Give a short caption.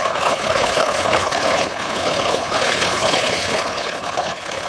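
Komptech Chippo 8010C wood chipper running, its spiked feed roller drawing in and shredding logs: a steady machine drone under a dense, irregular rattle and knocking of wood being chipped.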